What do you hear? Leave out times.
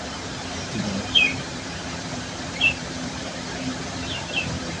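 A small bird chirping.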